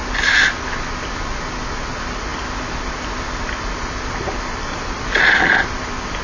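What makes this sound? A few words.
drinking straw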